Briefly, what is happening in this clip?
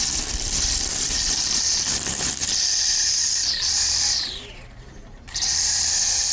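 Battery-powered brush cutter's electric motor and nylon-line trimmer head spinning with a high-pitched whine, cutting dry grass.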